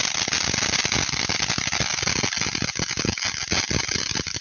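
Ground fountain firework spraying sparks: a steady loud hiss full of rapid, dense crackling, which drops off sharply at the very end as the fountain dies.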